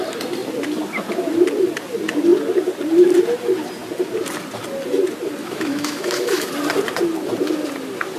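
Domestic pigeons cooing, a run of low wavering coos one after another.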